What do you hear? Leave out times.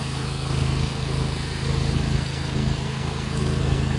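Small engine on a pressure-washing rig running steadily at a constant speed, with the hiss of water spraying from a hose.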